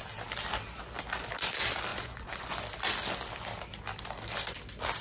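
Plastic packaging crinkling and rustling as it is handled, with three sharp clicks standing out.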